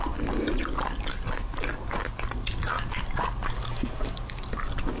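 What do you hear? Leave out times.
Chewing and biting with crunches, and the cracking of a cooked crustacean's shell as it is pulled apart by hand, in many short crackles and clicks.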